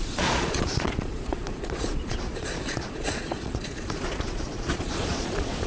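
Rustling and handling noise from a hand rummaging in a soft fabric bag, with scattered small clicks and taps.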